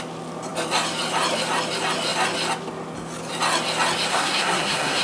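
Wire whisk stirring thick chocolate brownie batter in a saucepan: a rhythmic scraping and swishing against the pan as flour and cocoa are blended into the wet mixture, easing off briefly twice.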